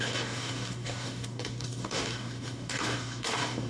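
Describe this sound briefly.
Cardboard shipping case being cut open with scissors and its flaps pulled back: a few sharp snips and clicks.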